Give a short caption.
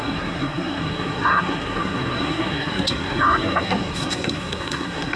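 CSX double-stack intermodal freight train rolling past, a steady rolling noise of wheels on the rails with scattered clicks as the container cars go by.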